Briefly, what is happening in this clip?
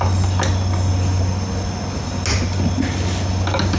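Scattered metallic clicks and clinks of hand tools and bolts against the winch mounting hardware.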